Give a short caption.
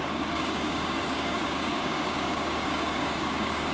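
5 kW Chinese diesel air parking heater running.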